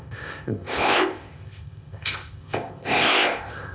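Flat metal hand file rasping along the edge of a laminate countertop end cap in a few separate strokes, the loudest about three seconds in, trimming the overhanging laminate flush with the counter surface.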